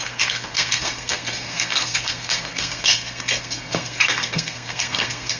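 A deck of tarot cards being shuffled by hand: irregular soft clicks and rustles of card stock, with one sharper snap a little past the middle.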